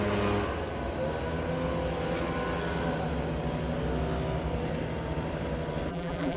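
Leaf blowers running steadily, their engine drone mixed with rushing air, the pitch shifting a little under half a second in.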